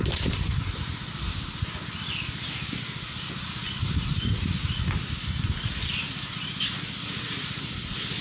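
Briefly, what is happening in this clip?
Steady hiss of a weed-spraying lance fed by a motorized power sprayer.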